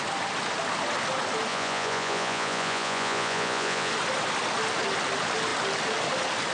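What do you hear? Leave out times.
River water rushing steadily through a concrete irrigation intake gate, a loud, even flow.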